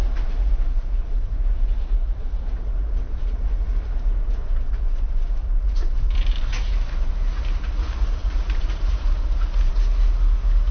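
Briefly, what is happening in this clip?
Steady low rumble of a car ferry's engines and hull heard from inside the ship, with occasional creaks and clicks as the ship works in a rough sea.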